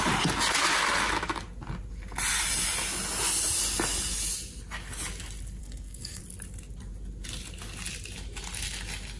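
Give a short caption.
Confetti sequins rattling in a small plastic shaker as they are shaken out onto slime, in four loud spells with quieter rustling between.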